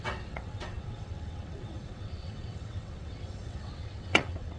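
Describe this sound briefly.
Steady low hum of room noise.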